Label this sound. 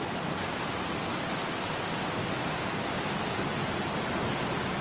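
rain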